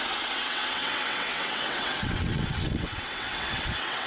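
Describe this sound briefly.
Dyson Supersonic hair dryer running with its heater off, its motor and fan blowing a steady rush of cold air through the styling concentrator nozzle.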